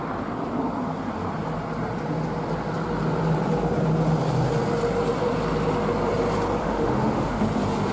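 Loaded Hino 500 diesel truck driving past on a road: a steady engine drone with road traffic noise, growing louder as the truck approaches and passes.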